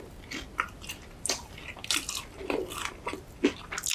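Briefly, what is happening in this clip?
Close-miked chewing and biting of French fries, with many sharp wet mouth clicks and crunches at an irregular pace.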